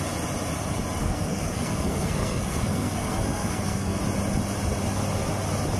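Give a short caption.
Diesel engines of Kubota combine harvesters running steadily under load as one tries to tow the other, bogged down in deep mud, out on a cable.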